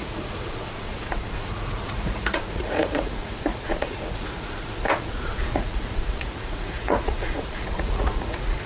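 Small screwdriver clicking and scraping against the lower door hinge pin and its C-clip on a 1999–2006 Chevy/GMC truck as the clip is worked off: a few sharp clicks a couple of seconds apart, with smaller ticks between, over a faint low rumble.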